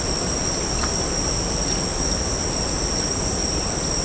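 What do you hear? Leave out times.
Insects trilling steadily in a wet swamp at dusk: two continuous high-pitched tones, one above the other, over a faint low background hiss.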